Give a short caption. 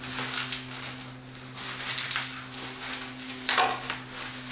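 Plastic wrapping crinkling and tearing as it is pulled off roof-rack bars, with irregular knocks and clatter as the metal bars are handled and set down. A steady low hum runs underneath for most of the time.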